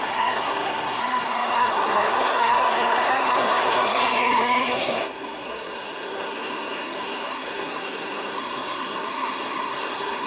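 Radio-controlled scale MAN semi-truck model driving with a loaded tipper trailer: a steady, raspy mechanical whine made of several pitches at once. The level drops abruptly about five seconds in, then the sound carries on a little quieter.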